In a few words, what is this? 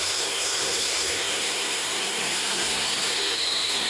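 electric motor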